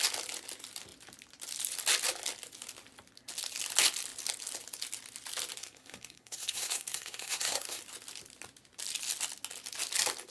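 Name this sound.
card pack wrapper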